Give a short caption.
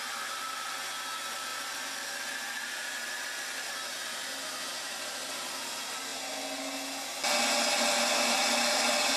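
Delta bandsaw running steadily while cutting a row of narrow slots into two clamped wooden boards.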